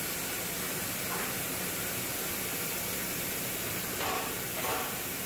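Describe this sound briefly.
Rail edge brushing machine running with a steady mechanical noise.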